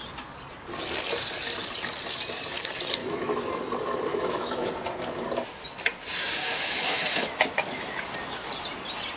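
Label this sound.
water tap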